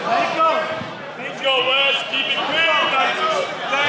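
Only speech: voices talking throughout, with no other sound standing out.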